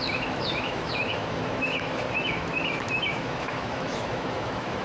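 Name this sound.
bird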